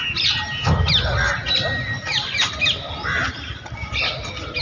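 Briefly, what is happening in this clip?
Birds chirping in many short calls, with crows cawing among them.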